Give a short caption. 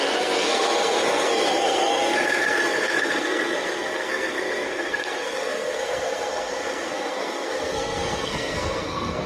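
Radio-controlled semi truck's electric drive motor and gearbox running steadily under heavy load, towing a lowboy trailer carrying a 70 lb RC excavator.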